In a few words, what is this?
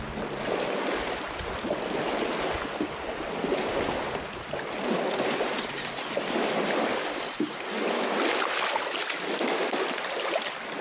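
water lapping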